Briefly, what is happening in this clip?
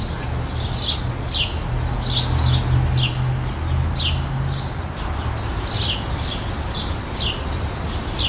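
House sparrows chirping.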